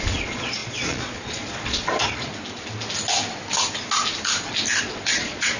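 Close-miked eating noises from people wolfing down pani puri and chow mein: a quick run of about eight sharp, crisp mouth sounds in the second half, roughly three a second. A faint run of short falling chirps comes first.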